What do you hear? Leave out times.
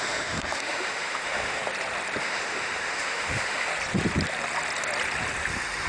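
River current rushing steadily over a riffle, a continuous hiss of moving water.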